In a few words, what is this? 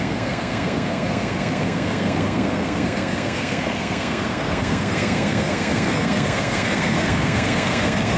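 ocean waves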